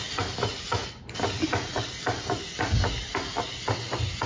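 Hexbug Spider robot toy running, its small plastic gear train and legs making a quick, irregular clicking of about three or four clicks a second.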